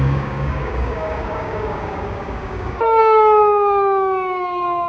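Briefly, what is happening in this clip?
Street traffic running.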